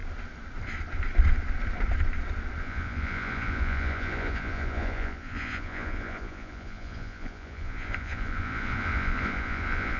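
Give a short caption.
Skis or a snowboard running downhill over packed snow: a steady scraping hiss of edges on snow over a low rumble of wind on the microphone.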